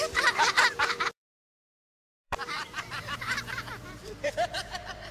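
Children giggling and squealing in play, which cuts off abruptly about a second in; after a second of silence, fainter children's laughter and voices return.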